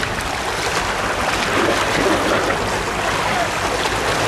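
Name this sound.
waves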